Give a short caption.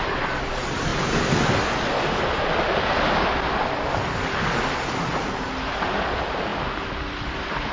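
Sea waves breaking on the shore one after another.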